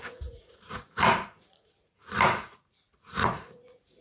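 Wide-bladed cleaver chopping a red onion on a wooden cutting board: three firm chops about a second apart, with a lighter tap just before the first.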